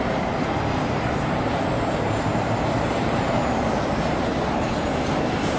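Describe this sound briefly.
Steady vehicle noise.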